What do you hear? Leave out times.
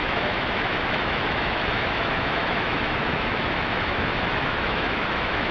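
Heavy rain falling steadily on a cobbled street and roofs, a dense, even hiss with no break.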